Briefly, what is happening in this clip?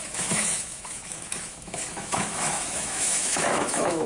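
Plastic wrapping crinkling and a cardboard box rustling as a ring light is pulled out of its box by hand.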